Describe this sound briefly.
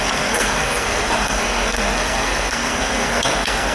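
Close-miked eating sounds: scattered sharp clicks and ticks of wet chewing and a metal spoon and fork against a ceramic bowl.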